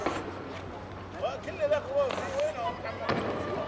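Two sharp bangs of riot-police fire, about three seconds apart, with men's voices shouting between them.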